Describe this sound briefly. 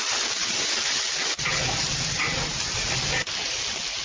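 Chunks of bamboo rat meat sizzling loudly in hot peanut oil in a wok as they are stir-fried with a metal spatula.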